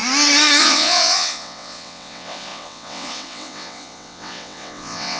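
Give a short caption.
Petrol-engined remote-controlled cars racing, their small two-stroke engines revving up and down.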